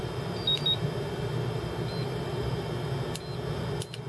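Key-press beeps from a Turnigy Accucel 6 charger's piezo buzzer as its buttons are pressed to start a balance charge: one short high beep about a second in, then a few shorter clicks near the end, over a steady low hum.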